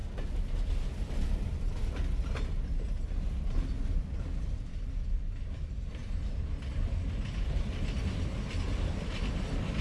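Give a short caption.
The tail end of a freight train's hopper cars rolling past and fading away down the line, over a steady low rumble of wind on the microphone.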